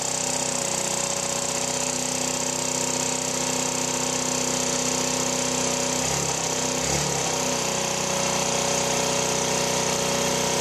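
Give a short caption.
Chinese 49cc scooter engine turned over on its electric starter.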